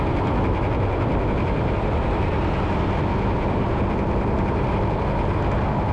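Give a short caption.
Steady low rumble of a moving vehicle and its road noise, with a faint even hum and no breaks or changes.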